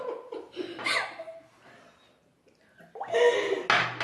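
A girl laughing, then after a short pause a loud wet swishing and gargling of water in her mouth.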